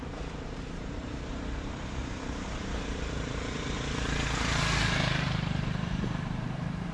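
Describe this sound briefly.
Road traffic on a wet city street: a steady wash of cars going by.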